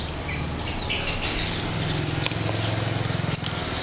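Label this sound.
engine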